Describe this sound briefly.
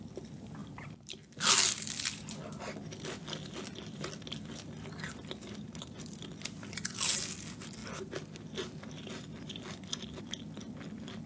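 Close-miked biting and chewing of flaky pastry tarts: the crust crunches and crackles with each bite, with chewing in between.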